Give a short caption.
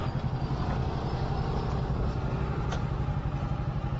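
Small motorcycle engine running steadily at low riding speed, with a fast, even pulse.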